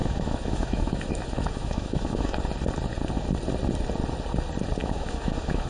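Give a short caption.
Bubbling lava ambience: a dense, steady stream of low bubbling pops and crackles.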